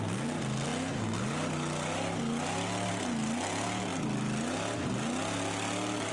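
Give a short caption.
Off-road vehicle engines revving hard and repeatedly as they plough through deep mud.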